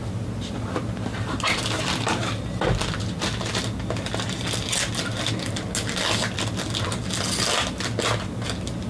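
Foil wrapper of a Topps Tier One baseball card pack crinkling and tearing as it is handled and ripped open: irregular sharp crackles begin about one and a half seconds in and keep on until near the end.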